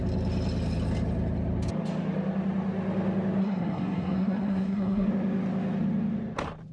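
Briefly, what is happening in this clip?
Lifted Chevy pickup's engine idling steadily with an even exhaust pulse, just fired up on a weak, nearly dead battery.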